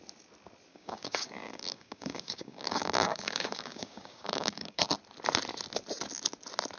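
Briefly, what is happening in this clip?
Clear plastic shrink-wrap being picked at and torn off a cardboard box by hand, crinkling and tearing in short, irregular bursts.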